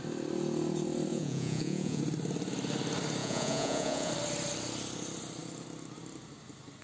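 A diesel cargo truck driving past: its engine grows louder as it approaches, is loudest between about a half and three and a half seconds in, then fades as it moves away. A motorcycle passes close by at the same time.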